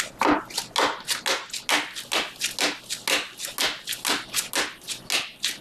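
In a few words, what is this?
trading cards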